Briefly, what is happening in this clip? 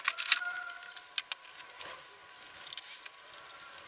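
Hands working electrical wires in a plastic junction box.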